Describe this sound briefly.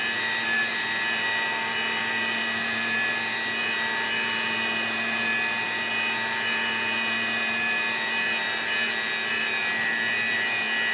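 CroMachine SoldBlock CNC mill cutting aluminium flat bar with a 14 mm end mill: a steady, loud machining whine made of several high tones from the spindle and cutter.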